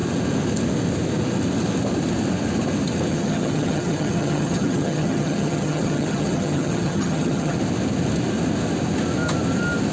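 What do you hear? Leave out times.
Steady cabin noise of a jet airliner in flight, heard inside the passenger cabin: the even, deep rush of engines and airflow.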